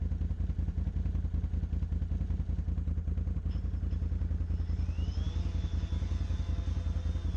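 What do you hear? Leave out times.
Can-Am Outlander ATV engine idling steadily.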